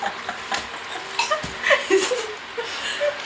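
A dog whimpering: a string of short, high whines and squeaks, some sliding down in pitch, fairly soft.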